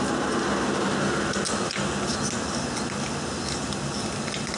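A few faint, light clicks, with a small cluster near the end, as a small screwdriver bends the metal lock tab on a trolling motor's brush holder.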